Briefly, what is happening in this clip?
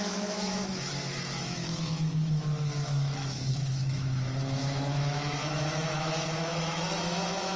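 Several short-track stock cars racing on an oval, their engines running hard together. The engine pitch falls and climbs again as the pack lifts into the turns and accelerates down the straights.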